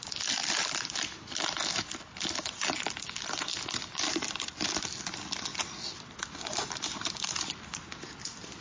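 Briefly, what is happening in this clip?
A foil-wrapped 2022 Topps Series 1 baseball card pack being torn open, its wrapper crinkling loudly.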